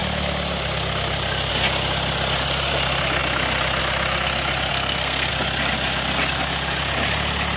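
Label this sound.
tractor engine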